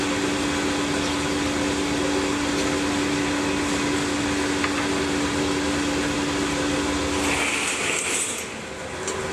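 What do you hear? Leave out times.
Aluminium-melting pit furnace running with a steady, loud drone from its forced-air flame.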